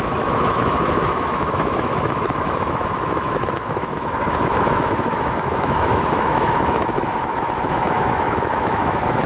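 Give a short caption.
A car driving on the road: steady tyre and wind noise, with a faint whine that slowly falls in pitch.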